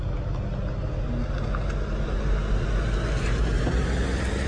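Car engine running as the car creeps forward over asphalt: a steady low rumble with an engine hum, growing slightly louder.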